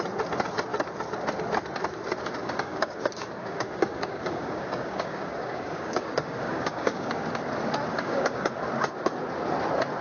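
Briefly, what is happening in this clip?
A ride-on miniature railway train running, with the wheels clicking and clattering over the track, heard from a passenger carriage.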